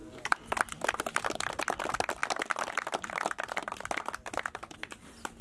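A small crowd applauding: a patter of hand claps that starts about half a second in and dies away near the end.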